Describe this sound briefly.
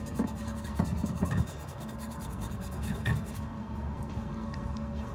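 Cotton swab rubbing and dabbing liquid onto a steel plate: faint scratchy rubbing with a few small ticks, over a steady low hum.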